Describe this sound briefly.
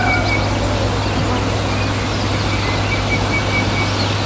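Forest ambience: small birds chirping and trilling at intervals over a steady hiss and a low steady hum.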